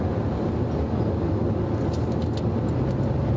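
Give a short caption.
A car cruising at highway speed, heard from inside the cabin: a steady, loud low rumble of tyre and road noise with engine drone.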